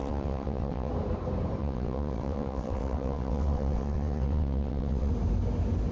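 Steady low vehicle rumble with a faint steady hum.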